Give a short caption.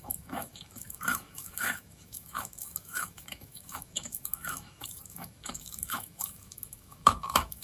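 A person biting and chewing a large block of soaked white chalk: steady irregular crunching and crumbling.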